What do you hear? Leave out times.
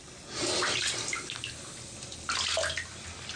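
Bath water sloshing and dripping as a hand sweeps through thick foam around a dissolving bath bomb, in a few irregular bursts of splashing over a faint steady hiss.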